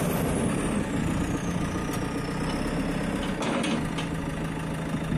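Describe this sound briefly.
JCB 4CX backhoe loader's diesel engine running and revving as the machine and its loader arm are worked, with several sharp metal clanks.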